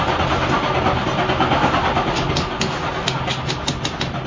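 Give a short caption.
Steady machinery running with a low hum.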